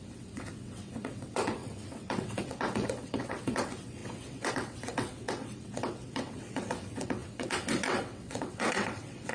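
Screws being tightened by hand screwdriver into the plastic handle frame of an electric pressure washer: irregular small clicks, scrapes and knocks of the tool and hands on hard plastic, with a cluster of louder clicks near the end.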